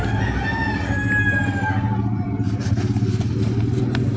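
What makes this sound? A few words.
rooster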